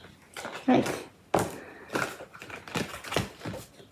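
A deck of oracle cards being shuffled and handled: faint, irregular clicks and rustles of the cards.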